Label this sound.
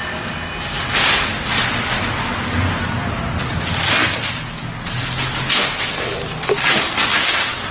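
plastic bag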